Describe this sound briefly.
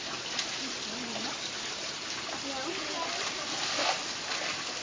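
Steady rush of a mountain creek, with scattered splashes from a child swimming and paddling in a rocky pool. Faint voices sound underneath.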